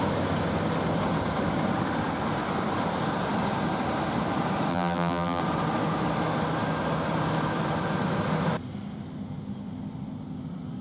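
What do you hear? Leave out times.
John Deere X9 1100 combine harvester running loud and steady while cutting wheat, engine and threshing machinery together.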